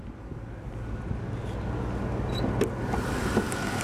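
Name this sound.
car engine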